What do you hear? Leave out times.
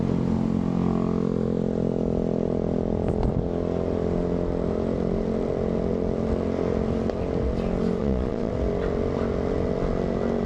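Motor scooter engine running steadily under way, with road and wind noise.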